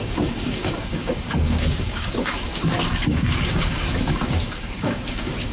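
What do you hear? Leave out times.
Young ducks peeping in many short, high chirps, over soft clicks and scuffs of pecking and scratching in wood shavings.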